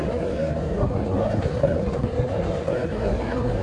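Typhoon-force wind and driving rain, with a steady howl wavering in pitch and the wind buffeting the microphone.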